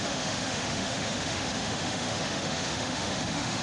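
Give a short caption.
River floodwater pouring over the crest of a low dam and churning into white water below: a steady, loud rush.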